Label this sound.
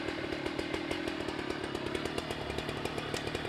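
chainsaw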